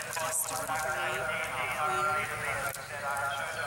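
Indistinct voices of onlookers talking, with the hoofbeats of an event horse galloping cross-country.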